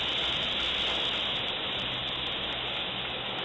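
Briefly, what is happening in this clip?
Chairlift terminal machinery running.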